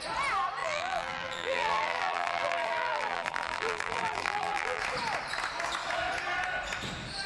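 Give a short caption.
A basketball game on a hardwood court in a large gym hall: the ball bouncing, sneakers squeaking, and players and onlookers calling out, all echoing.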